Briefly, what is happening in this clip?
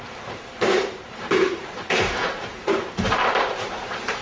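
Repeated whacks of an Unbreakable walking-stick umbrella against a watermelon: about seven sharp, irregularly spaced blows.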